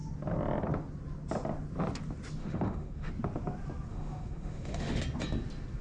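Movement and handling noise from a body-worn GoPro: a steady low rumble with several short scraping, creaking sounds.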